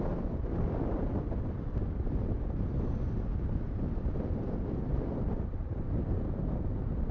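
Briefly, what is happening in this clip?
Wind buffeting the microphone while riding a Yamaha Ténéré 700 motorcycle, with its parallel-twin engine running underneath at steady road speed.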